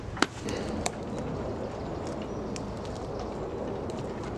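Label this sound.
woodland birds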